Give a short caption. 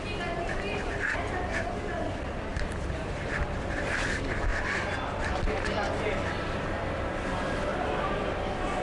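Background murmur of voices with occasional loud, short bird squawks from the enclosures.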